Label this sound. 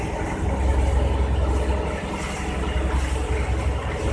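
boat engine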